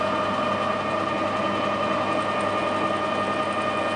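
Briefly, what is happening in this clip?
Metal lathe running with a steady gear whine, turning a bronze workpiece.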